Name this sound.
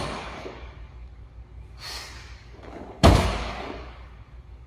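barbell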